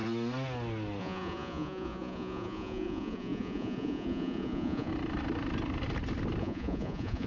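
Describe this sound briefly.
Dirt bike engine revving hard and unsteadily as the bike climbs a steep dirt hill, the revs rising and dropping with the throttle.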